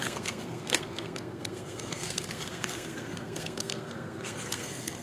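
Brown paper lunch bag rustling and crinkling against newspaper as it is handled and drawn on with a felt-tip marker, with scattered light clicks and scratches.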